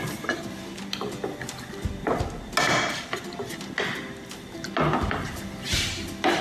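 Wooden spoon stirring a creamy sour-cream sauce in a stainless steel sauté pan, knocking and scraping against the pan at an irregular pace, the loudest stroke about two and a half seconds in.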